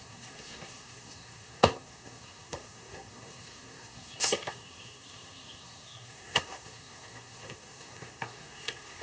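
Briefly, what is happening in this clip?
Empty cardboard cereal box batted and knocked about on a tile floor by a playing kitten: scattered, irregular sharp taps and knocks.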